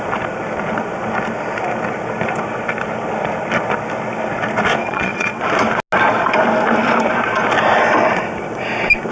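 Sewer inspection camera's push cable and reel clicking and rattling as the camera head is pushed forward along the pipe, busier and louder from about halfway, with one sharp click near the end.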